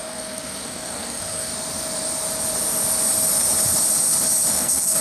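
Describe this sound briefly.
Approaching freight train hauled by a Class 189 electric locomotive: a rushing noise builds steadily louder.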